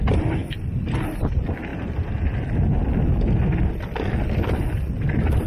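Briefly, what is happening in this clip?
Mountain bike descending a dirt trail: a steady low rush of wind on the microphone mixed with tyre noise on dirt, with sharp rattles from the bike over bumps.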